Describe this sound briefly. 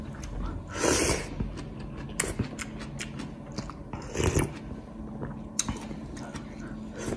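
Eating noodle soup from a ceramic bowl with chopsticks and a metal spoon.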